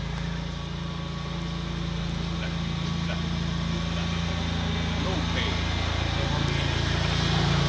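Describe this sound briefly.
An engine running steadily at a constant speed, growing gradually louder.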